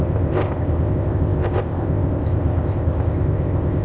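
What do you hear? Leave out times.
Engine of the vehicle carrying the camera running steadily at cruising speed, mixed with loud wind and road noise.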